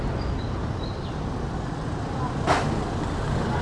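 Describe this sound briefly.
Road traffic noise.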